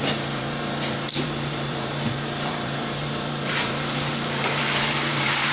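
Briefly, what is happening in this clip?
Small die-cast toy car rolled along a rough wooden tabletop.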